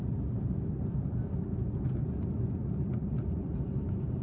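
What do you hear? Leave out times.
Steady jet airliner cabin noise in flight: a constant low rumble of engines and airflow heard from a window seat.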